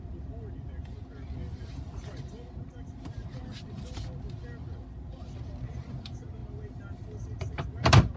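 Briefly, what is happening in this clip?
Pickup truck engine idling steadily, heard inside the cab. Over it come three sharp clunks.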